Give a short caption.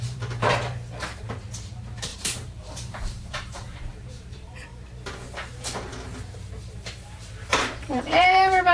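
Scattered light clicks and taps of small soap coffee-bean toppers being handled and pressed onto the top of a soap loaf, over a steady low hum.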